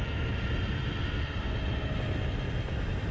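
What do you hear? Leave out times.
Yamaha RD350 two-stroke parallel twin accelerating hard through several gears: the engine note climbs and drops back at each shift, over a steady rushing noise.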